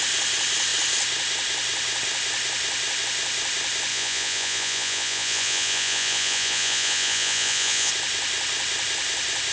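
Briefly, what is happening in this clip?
2x72 belt grinder running at low speed, 25% on its variable-speed drive, with a steady motor hum and whine.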